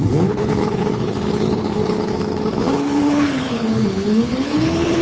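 Sprint motorcycle engine revving while it stands on the start line. The pitch jumps up quickly, holds a steady high note for a couple of seconds, then sags and climbs again.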